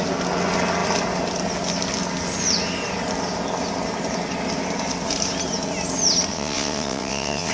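Rural outdoor ambience: a bird gives a short high whistle sliding downward twice, about four seconds apart, with softer arched notes between, over a steady low hum. Light rustling and ticking of plastic wrap and twine being tied around a branch.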